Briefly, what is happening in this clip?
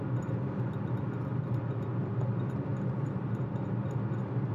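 A utensil scraping and stirring quickly in a stainless steel double-boiler bowl as egg yolks, lemon juice and water are worked into a hollandaise base. It comes in three spells of rapid scratchy strokes.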